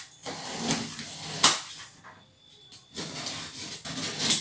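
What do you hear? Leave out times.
A cardboard box being cut and opened by hand: packing tape slit with a utility knife, with irregular scrapes, rustles and clicks of cardboard.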